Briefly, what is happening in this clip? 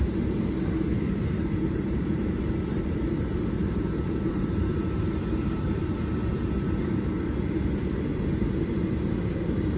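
Steady low rumble of a Boeing 737-800's CFM56 engines and airframe heard inside the cabin as the airliner taxis after landing.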